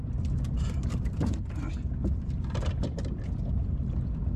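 Steady low rumble aboard a small fishing boat, with scattered knocks, clatter and splashes as a longline is hauled in by hand.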